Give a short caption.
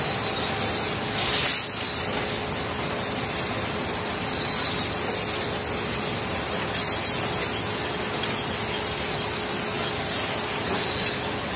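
Glass-recycling plant machinery running: conveyors moving broken glass cullet, a dense, steady, even noise with faint steady hums beneath it.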